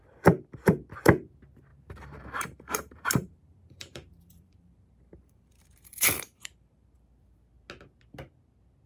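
Rubber water balloon handled in the hands, making a run of short rubbing and crackling sounds, then one sharp scissor snip through the balloon's end a little after the middle, followed by two faint ticks.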